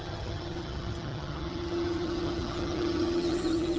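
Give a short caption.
Street sweeper truck driving past with its brushes working on the road.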